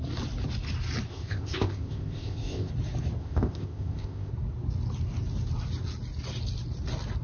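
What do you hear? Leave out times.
Handling and opening a cardboard gift box: the lid scraping and tapping.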